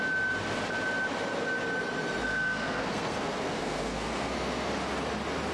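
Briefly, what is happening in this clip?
Volvo wheel loader's diesel engine running amid a steady din of heavy machinery.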